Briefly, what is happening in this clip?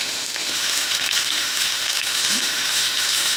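Pork rib pieces sizzling in a small square frying pan: a steady hiss with scattered crackles and pops.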